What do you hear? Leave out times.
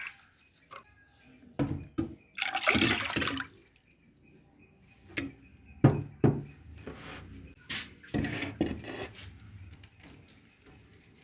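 Water sloshing and splashing in a clay pot as handfuls of washed small red onions are scooped out and dropped onto a woven tray, in separate bursts with short clatters between.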